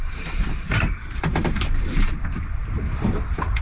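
Scattered knocks and clunks against a van's sliding door as a window is fitted into it, the sharpest about half a second in, over a steady low rumble.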